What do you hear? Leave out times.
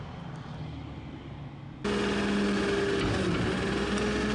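Rear-loader garbage truck: its diesel engine revs up and falls back as the packer works.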